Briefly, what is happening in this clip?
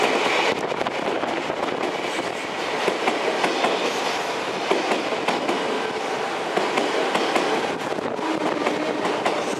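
An Odakyu electric train running past, its wheels clacking rapidly over rail joints and points.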